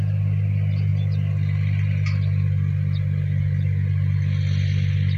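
Tractor engine running steadily at constant revs while it pulls a hay tedder, heard as an even low drone.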